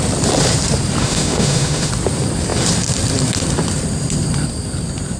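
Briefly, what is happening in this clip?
Bali cow grazing in tall grass: scattered short snaps and rustles of grass being torn off, over a steady high hiss.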